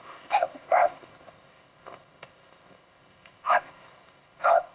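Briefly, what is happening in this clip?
Beagles giving tongue while running a rabbit's track.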